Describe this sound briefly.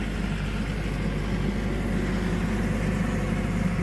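John Deere 60G compact excavator's diesel engine running steadily while its travel alarm sounds a string of evenly spaced high beeps as the machine tracks along.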